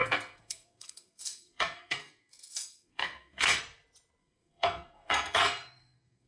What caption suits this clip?
Setting Table
Places set for two.
Recorded with Zoom H4N pro internal stereo microphones.
table, dinner, setting